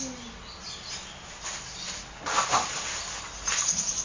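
Dry red rice flakes being stirred with a spatula in a hot pan while roasting until crisp: a brief scrape and rustle of the flakes about two and a half seconds in, over a low steady hum. A few short high chirps sound near the start and again near the end.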